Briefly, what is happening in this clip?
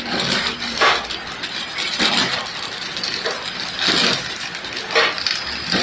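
Horizontal flow-wrap packing machine running while wrapping chikki bars.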